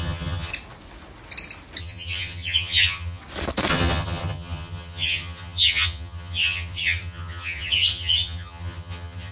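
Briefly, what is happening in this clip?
A flock of budgerigars chirping and chattering.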